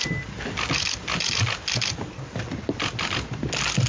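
Footsteps of several people walking on a path, heard as irregular scuffing and scratchy rustling with a few soft thuds.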